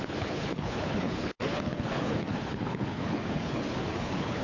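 Steady, loud roar of Niagara Falls' rushing water. A few faint sharp clicks sit on top, and the sound cuts out for an instant about one and a half seconds in.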